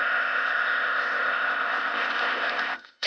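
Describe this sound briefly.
ProLIGHT 2000 benchtop CNC mill working through an automatic tool change. After a near-quiet start.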